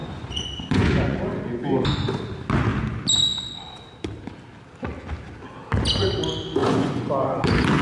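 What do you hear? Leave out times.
A basketball being dribbled on a hardwood gym floor, with repeated sharp bounces that echo in the hall. Short high sneaker squeaks sound in between.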